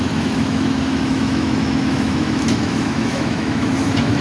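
Heavy diesel road-construction equipment running steadily: a continuous low engine drone with a steady hum in it, and a couple of faint clicks.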